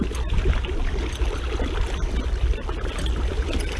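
River water running over a shallow rocky riffle: a steady rushing noise with a low rumble under it.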